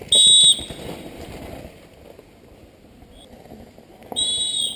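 Two short, shrill whistle blasts, one about half a second in and one a little past four seconds in, over the rustle of a downhill mountain bike on the dirt trail.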